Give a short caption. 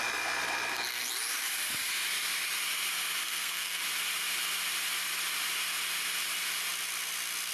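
An angle grinder running steadily over a steel pommel that spins in a homemade lathe, the lathe's motor humming underneath.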